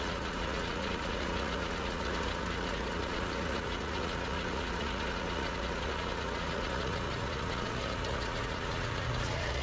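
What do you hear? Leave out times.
Engine of a Turbo Sawmill Warrior swingblade sawmill running steadily and loud without a break.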